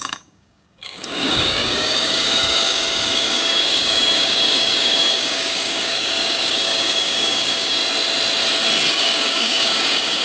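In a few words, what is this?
electric blower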